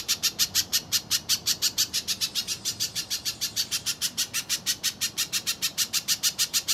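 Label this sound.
spiderhunter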